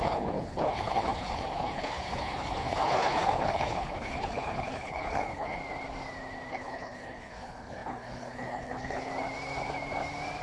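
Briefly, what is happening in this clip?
Honda CBR600RR inline-four running on the move under heavy wind rush over the camera microphone.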